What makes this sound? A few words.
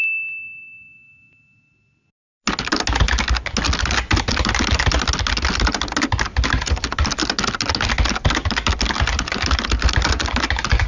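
keyboard typing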